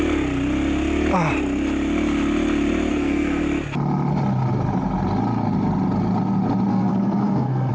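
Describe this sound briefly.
Motorcycle engine running steadily under load, its sound shifting abruptly several times.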